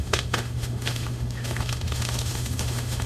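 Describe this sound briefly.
Reformed gym chalk blocks crushed by hand: crisp snapping and crunching as blocks break.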